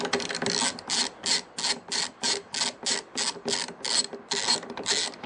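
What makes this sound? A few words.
ratchet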